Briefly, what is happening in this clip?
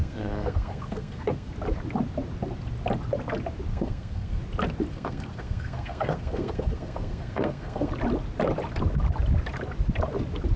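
Wind buffeting the microphone while small waves slap against the aluminum hull of a drifting fishing boat.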